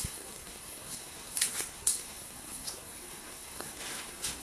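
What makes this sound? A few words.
hair rollers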